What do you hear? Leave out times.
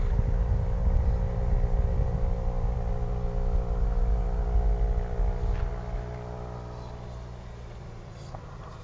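A radio-controlled model plane's motor and propeller drone steadily in flight, over heavy wind buffeting the microphone.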